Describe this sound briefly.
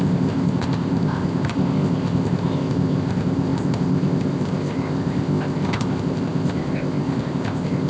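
Steady jet airliner cabin noise, the engines and rushing air heard from a window seat beside the wing-mounted engine. It is a constant low rumble with no change in level.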